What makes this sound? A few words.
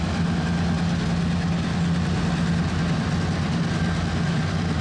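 locomotive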